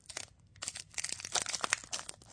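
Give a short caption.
Foil trading-card pack wrapper crinkling and tearing as it is worked open by hand: a pack that proves hard to open and is being torn apart.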